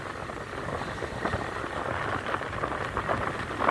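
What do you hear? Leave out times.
Wind rushing over the microphone, with road and engine noise from a moving motorcycle. It is a noisy, uneven rush that swells and fades without letting up.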